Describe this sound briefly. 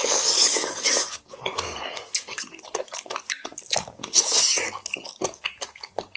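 Close-miked eating.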